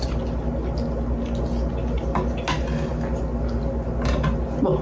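Wooden knife and fork cutting chicken on a plate: a few scattered light clicks and taps of the utensils against the plate, the sharpest about two and a half seconds in.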